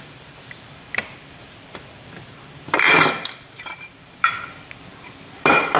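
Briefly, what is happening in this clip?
Clear glass incandescent light bulbs in lamp holders clinking and knocking as they are handled: a string of separate clinks and clacks with quiet between.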